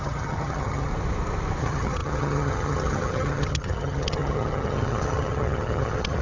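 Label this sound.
dump truck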